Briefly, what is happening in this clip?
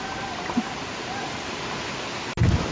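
Pestle pounding red chilies into a paste in a mortar.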